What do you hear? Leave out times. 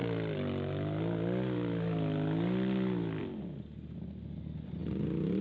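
Polaris RZR side-by-side engine running.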